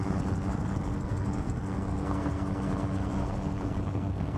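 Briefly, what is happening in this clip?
Gyrocopter's engine and propeller droning steadily in level flight, with wind rushing past the open cockpit.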